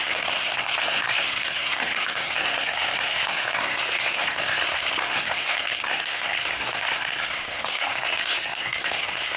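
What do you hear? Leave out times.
Egg-coated, spice-braised chicken pieces deep-frying in a wok of hot oil.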